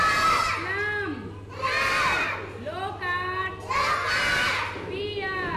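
A large group of young children shouting together in loud bursts, about one every two seconds.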